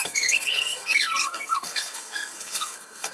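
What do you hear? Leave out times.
High-pitched squeals and shrieks from children play-fighting on a bed. The cries come one after another in short, wavering bursts.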